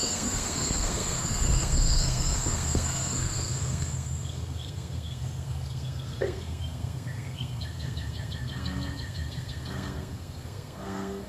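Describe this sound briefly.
Insects chirping in repeated short high calls, with faint low rumble underneath.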